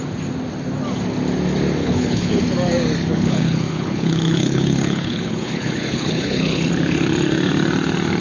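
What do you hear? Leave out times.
Street ambience while walking.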